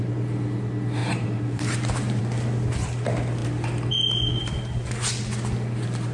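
Westie puppy playing on a tile floor: scattered light taps and clicks over a steady low hum, with one short, high squeak about three and a half seconds in, the loudest sound.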